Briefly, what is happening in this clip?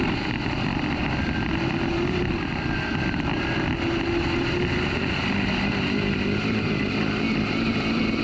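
Dirt-track race car engine running hard, heard from inside the car's cockpit, its pitch rising and falling over and over as the car circles the oval.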